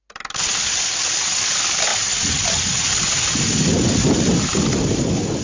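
Water jetting from a garden hose onto a spinning K'nex paddle wheel: a steady hissing rush, joined by a lower, uneven splashing noise from about halfway through.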